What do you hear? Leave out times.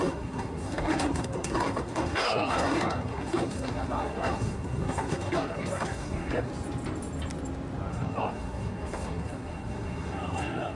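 Indistinct voices of several people talking, with scattered metallic clicks and clanks as an ammunition belt is handled at a deck-mounted heavy machine gun.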